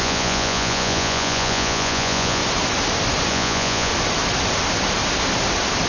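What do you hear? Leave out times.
Television static: a steady, bright hiss with no break or change.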